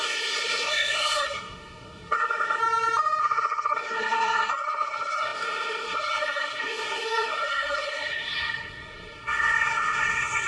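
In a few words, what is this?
siren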